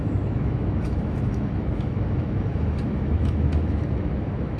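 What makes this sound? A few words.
spanner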